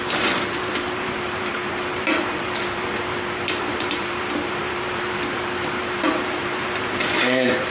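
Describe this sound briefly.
A multi-tool blade punching and prying slots into the tinplate lid of a coffee can: irregular sharp metallic clicks and scrapes, scattered throughout, over a steady low hum.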